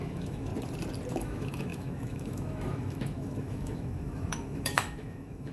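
Liquid being stirred or poured in a cooking pot, with a few sharp clinks of a metal utensil against the pot near the end.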